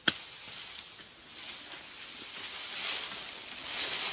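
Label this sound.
bamboo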